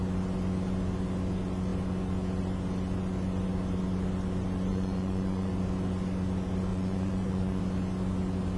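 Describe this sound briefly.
A steady, unchanging hum made of several even tones.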